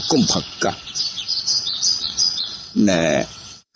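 Small birds chirping, a quick run of short, high calls lasting about two seconds between bits of speech.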